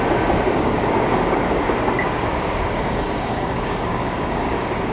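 Freightliner Class 66 diesel locomotive, with its EMD two-stroke V12, running along the line hauling a cement train, a steady rumble of engine and wheels.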